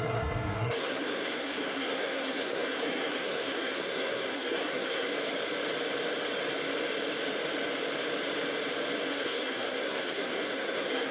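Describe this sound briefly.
Range hood exhaust fan running with the gas burner lit under a wok: a steady whooshing hiss with a constant hum.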